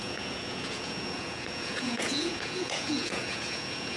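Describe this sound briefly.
A cardboard Samsung Galaxy phone box being handled and opened: scattered clicks and taps of fingernails and fingers on the box.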